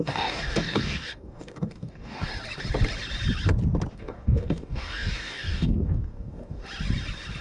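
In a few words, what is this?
fishing reel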